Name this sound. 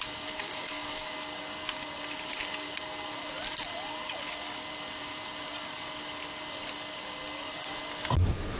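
hand tools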